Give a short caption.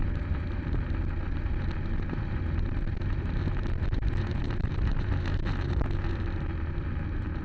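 A motor vehicle's engine running on the move, heard from on board, with wind and road noise. Its pitch drifts up and down with the throttle.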